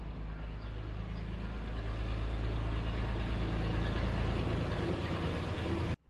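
A motor running with a steady low hum that gets gradually louder, then cuts off suddenly about five and a half seconds in.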